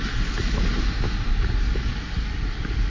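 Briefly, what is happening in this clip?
Whitewater rapids rushing and churning around a kayak running the river, heard up close on a kayak-mounted camera.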